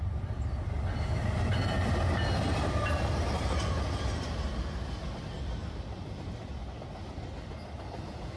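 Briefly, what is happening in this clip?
Freight train passing at speed.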